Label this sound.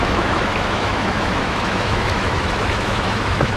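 water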